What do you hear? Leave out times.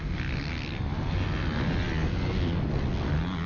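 Several motocross bike engines revving around a dirt track, their pitch rising and falling again and again as the riders accelerate, shift and back off over the jumps.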